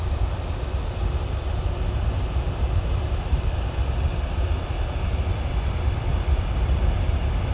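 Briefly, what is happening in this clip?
Electric heat gun blowing steadily while it shrinks heat-shrink tubing over a soldered RCA connector.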